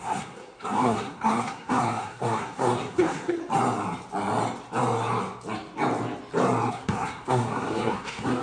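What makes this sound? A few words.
dog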